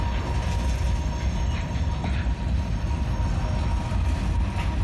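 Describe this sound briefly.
Covered hopper cars of a slow-moving freight train rolling past with a steady low rumble.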